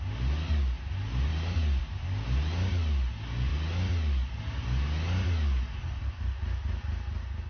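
A motorcycle engine revved repeatedly, the throttle blipped about once a second so that the pitch rises and falls in regular swells.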